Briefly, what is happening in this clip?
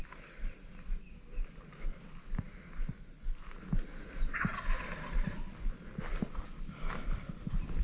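Footsteps and leafy-suit rustling in dry grass and brush as a hunter walks, with a steady high insect trill behind.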